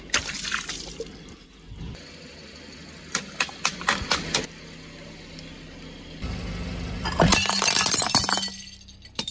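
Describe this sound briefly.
A car's tyres crushing objects on asphalt, with a car engine running low underneath.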